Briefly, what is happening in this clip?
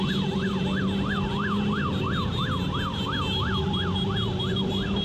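Sirens yelping in a fast up-and-down warble, with slower falling sweeps later, over steady motorcycle engine and road noise.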